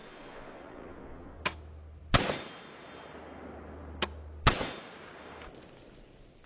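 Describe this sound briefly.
PTAC AR-15 semi-automatic rifle in 5.56/.223 firing single shots at a slow, even pace.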